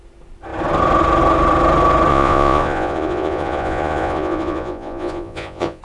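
Electric sewing machine stitching a seam, starting about a second in, easing off about three seconds in and stopping around five seconds, followed by a few sharp clicks.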